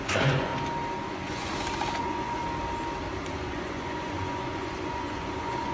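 Edible-ink flatbed printer at work printing on mints: its print-head carriage and feed mechanism running, with a sharp clack just under half a second in and a brief whir about a second later. A steady thin tone runs underneath.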